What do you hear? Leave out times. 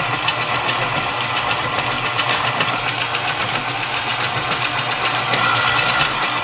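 Breville stand mixer's motor running steadily, its flat beater turning through batter in the stainless steel bowl with a dense whir and fast fine clicking.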